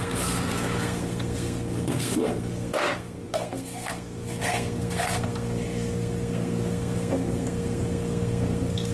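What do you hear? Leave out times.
A plastic ladle stirring soup in a stainless steel pot, the broth sloshing.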